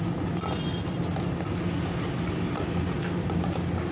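Hands kneading soft naan dough in a stainless steel bowl: scattered soft squishes and light knocks against the steel, over a steady low hum.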